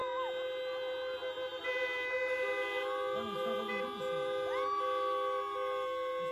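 Many car horns honking at once: several long held notes at different pitches overlap, some starting and cutting off while others hold. It is an audience in parked cars applauding with their horns.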